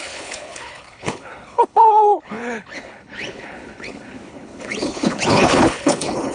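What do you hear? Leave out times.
Arrma Kraton 4S BLX radio-controlled truck driving over loose dirt and gravel: tyres crunching through the gravel and the brushless motor whining.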